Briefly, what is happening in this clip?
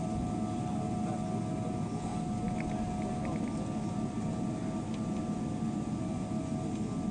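Inside the cabin of a Boeing 777 taxiing, its GE90 engines running at low power.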